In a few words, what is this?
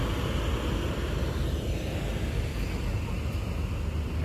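bus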